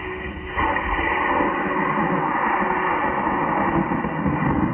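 Model rocket motor lighting and burning on lift-off: a sudden loud rushing noise starts about half a second in and holds steady.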